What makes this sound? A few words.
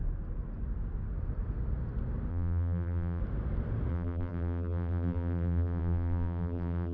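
traffic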